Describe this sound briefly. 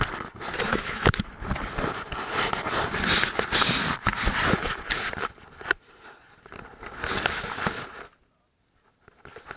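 Handling noise from a camera's microphone rubbing and knocking against clothing fabric: irregular crackles, scrapes and knocks in bursts.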